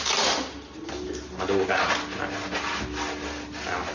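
Hands rubbing and scraping against a styrofoam box: two short loud scrapes right at the start.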